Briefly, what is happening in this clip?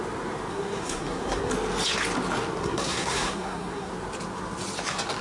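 Paper pages of a softcover picture book being turned and handled: a few faint, short papery swishes and rustles.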